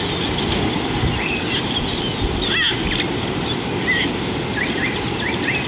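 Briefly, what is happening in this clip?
Outdoor bush ambience: scattered short chirps and calls of small birds over a steady low rushing noise and a constant thin high tone.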